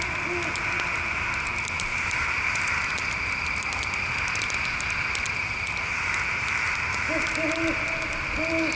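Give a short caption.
Night ambience: a steady chorus of crickets trilling, with a campfire crackling in scattered sharp pops throughout.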